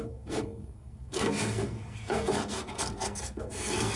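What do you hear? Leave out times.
A marker scratching along a steel ruler held against rusty car-body sheet metal, in a series of short scrapes, as a cut line is marked out.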